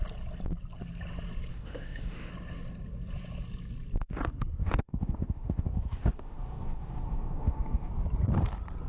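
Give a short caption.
Pool water sloshing and gurgling around a camera microphone as it moves at and just below the surface, with a breaststroke swimmer splashing nearby.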